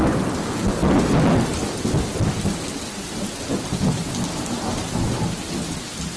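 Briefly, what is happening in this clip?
Thunderstorm: rain hiss fading in.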